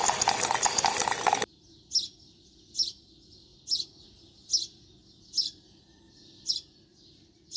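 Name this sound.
bird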